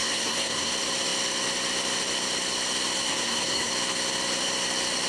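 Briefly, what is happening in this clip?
Bark mulch blower running steadily, blowing bark mulch out through its flexible metal hose: a steady high whine over the hum of its engine.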